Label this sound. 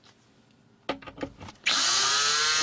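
power drill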